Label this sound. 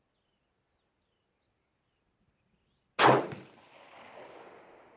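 rifle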